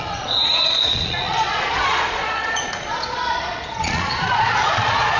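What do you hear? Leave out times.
Indoor volleyball match sounds echoing in a large gym.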